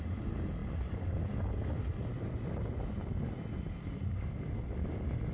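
Farmall 656 tractor engine running steadily, a low even drone.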